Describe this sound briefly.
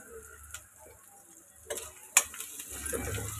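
Onions frying and sizzling in oil in a metal karahi, stirred with a metal spoon.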